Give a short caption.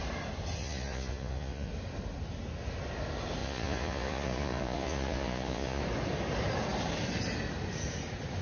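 Empty double-stack intermodal well cars of a freight train rolling past at close range: a steady rumble of steel wheels on rail, with short high-pitched wheel squeals now and then.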